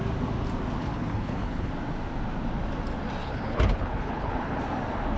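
Street traffic noise with a vehicle engine running steadily close by, and a single sharp thump about three and a half seconds in.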